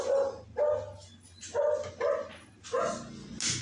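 A dog barking: short, repeated barks, about six in four seconds.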